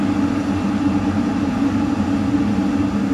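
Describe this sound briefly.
1976 Swan Automatic electric kettle heating water, giving a steady rumbling hiss that holds even throughout.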